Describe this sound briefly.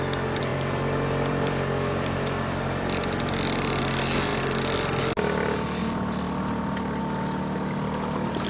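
Boat engine running steadily at trolling speed.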